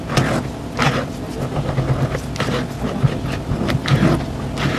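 Silicone spatula folding chocolate into whipped egg-and-sugar batter in a glass bowl: repeated soft wet scraping strokes, with one sharp tap near the start.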